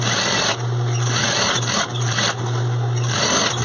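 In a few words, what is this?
sewing machine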